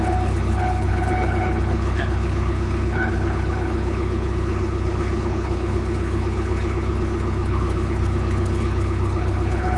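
Narrowboat's engine running steadily under way, a low, even sound that does not change.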